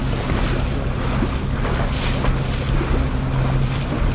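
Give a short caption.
Sightseeing boat under way, its engine running with a steady low hum, with wind buffeting the microphone and water rushing past the hull.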